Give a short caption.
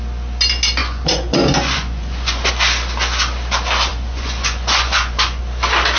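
Metal saw vises and hand tools being handled and set down on a wooden workbench: irregular clanks, knocks and rattles in clusters, over a steady low hum.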